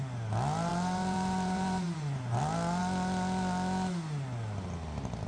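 Shindaiwa two-stroke brush cutter engine revved with the throttle: it falls from high revs, climbs quickly twice and holds each time for about a second and a half, then drops back to a steady idle about four and a half seconds in.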